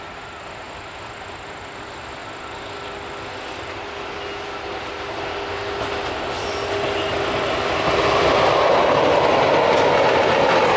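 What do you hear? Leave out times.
A passenger train double-headed by EF64 and EF81 electric locomotives, hauling E26-series Cassiopeia coaches, approaches and crosses a steel girder railway bridge.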